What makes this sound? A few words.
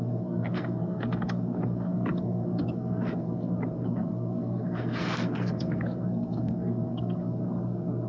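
hum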